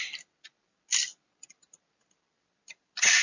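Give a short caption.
Small fishing tackle being handled up close: about six short clicking, scraping rustles at uneven intervals.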